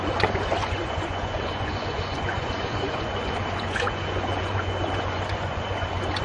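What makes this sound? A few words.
stream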